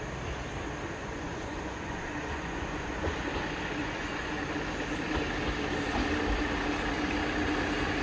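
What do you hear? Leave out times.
Kiha 40 single-car diesel railcar running past, its engine a steady hum that grows louder as it approaches.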